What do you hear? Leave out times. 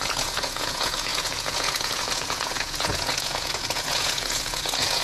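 Eggs, ham and cheese frying in a nonstick pan.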